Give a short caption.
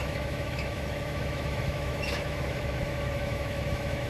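Diesel engine on a Herzog steel rail train idling steadily, a low rumble with a steady hum, and two light clicks.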